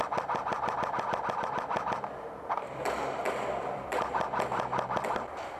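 AK-74-style airsoft electric gun (AEG) firing: a string of rapid shots at about seven a second for two seconds, two single shots, then a second, shorter string.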